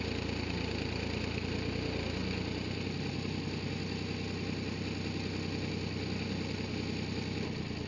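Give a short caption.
1981 Ford 555 backhoe's engine running steadily from the operator's seat while the boom and ditching bucket dig. Its low note shifts a few times as the hydraulics take load.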